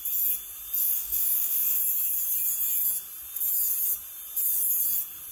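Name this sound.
rotary tool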